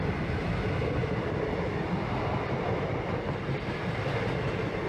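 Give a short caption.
Double-headed R class steam train passing at speed.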